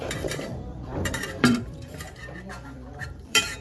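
Metal tableware clinking as a large metal noodle bowl is tipped up to drink the broth and handled, with two sharp clinks, one about one and a half seconds in and one near the end.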